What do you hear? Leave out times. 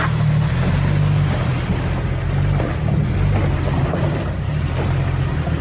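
Jeep Wrangler engines running at low speed with surges of revving as they crawl over rock ledges, a steady low drone under the whole stretch.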